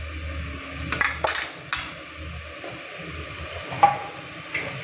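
Spiced pumpkin and toor dal sizzling as it roasts in an aluminium pressure cooker, with metal scraping and clinking against the pot several times. The sharpest clink comes about three and a half seconds in.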